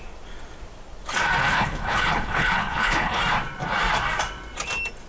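Truck engine being cranked by its starter motor for about three seconds, pulsing evenly, then stopping without catching: a failed start on a battery pack that the owner says he didn't let charge long enough.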